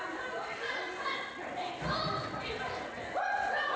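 A dog barking as it runs an agility course, mixed with called-out voices that echo in a large hall. A louder call starts shortly before the end.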